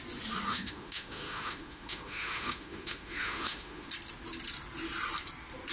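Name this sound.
vegetable peeler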